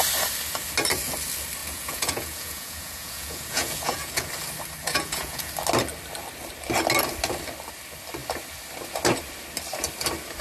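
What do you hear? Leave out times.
A metal spatula scrapes and clanks against a steel pan as it turns whole crabs that are cooking over a gas burner. A faint steady sizzle runs underneath.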